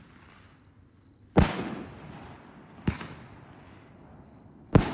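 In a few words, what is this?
fireworks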